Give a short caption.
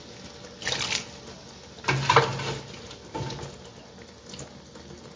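Boiled goat meat being tipped into thick curry paste in a pot and stirred: irregular wet knocks and scrapes of a spatula against the pot.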